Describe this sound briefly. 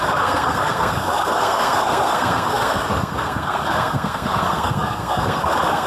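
Rushing noise of sliding down a groomed ski slope: packed snow hissing and scraping underfoot, with wind buffeting the microphone.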